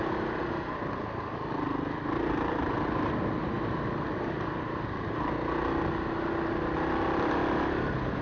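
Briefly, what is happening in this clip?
Kawasaki KLR250 single-cylinder engine running under way, its pitch rising and falling as the throttle is opened and eased.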